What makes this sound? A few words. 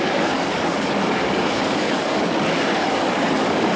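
freight train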